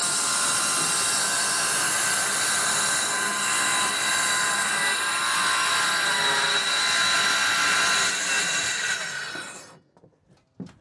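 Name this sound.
circular saw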